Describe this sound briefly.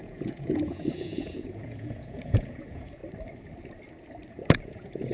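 Scuba regulator breathing underwater: a hiss on each inhale.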